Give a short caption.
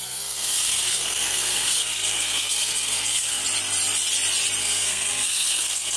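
Backpack petrol brush cutter running while it cuts through grass and weeds, its engine pitch wavering up and down throughout.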